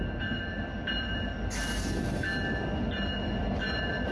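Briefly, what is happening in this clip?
Diesel freight locomotives approaching and passing with a steady low rumble, while the lead unit's five-chime K5LLA air horn sounds three blasts.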